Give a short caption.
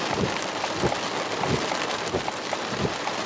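Heavy rain hitting the car, heard from inside it: a dense, steady patter of drops striking the roof and windshield.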